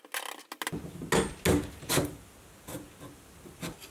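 Clicks and knocks of parts and a hex key as the CNC 3018's plastic Z-axis carriage and spindle motor are fitted back together and screwed down. A run of light ticks comes first, then three louder knocks between about one and two seconds in, then scattered small clicks.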